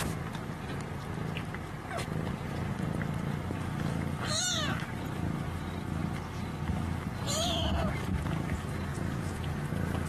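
Kittens mewing: two short high calls about four and a half and seven and a half seconds in, each bending in pitch, over a faint, steady low purr.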